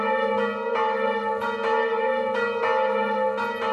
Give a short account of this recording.
La Ferté Vidam (Eure-et-Loir), Église St-Nicolas, La volée Tutti